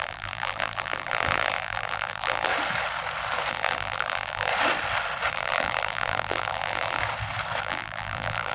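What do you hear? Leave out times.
Thin plastic bag crinkling and rustling steadily as a hand kneads flour dough bait inside it.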